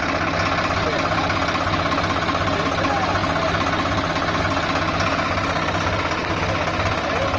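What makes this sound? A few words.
tractor engine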